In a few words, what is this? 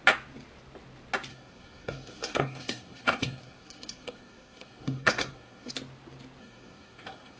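phone parts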